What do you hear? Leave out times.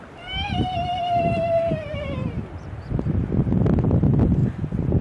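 A person's drawn-out vocal calls.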